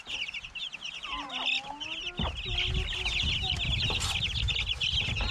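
A brood of young chicks peeping constantly, many high, short, overlapping calls. A low rumbling noise joins them from about halfway through.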